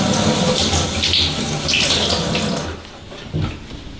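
Kitchen tap running into a sink, a steady rush of water that stops about three seconds in, followed by a brief knock.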